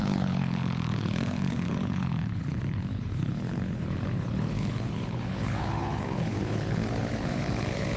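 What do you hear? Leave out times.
Motocross dirt bike engines revving up and down as the bikes ride the dirt track, the pitch rising and falling with each run of acceleration.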